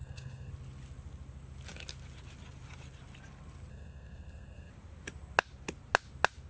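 A knife chopping through a fish on a round chopping block: a few faint ticks about one and a half seconds in, then five sharp chops in quick succession near the end, about three a second.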